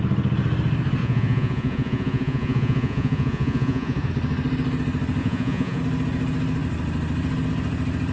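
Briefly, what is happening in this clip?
Zipp Scrambler 125's single-cylinder 125 cc engine idling steadily through its stock stainless exhaust, heard in a garage.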